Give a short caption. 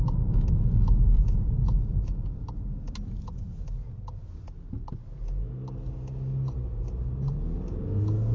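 Cabin sound of a Škoda Karoq 2.0 TDI four-cylinder diesel SUV being driven: steady low rumble of engine and road.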